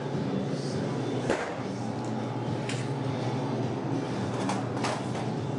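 A steady low machine hum fills the room, with a few light clicks and knocks from the knife and hook on the meat and table.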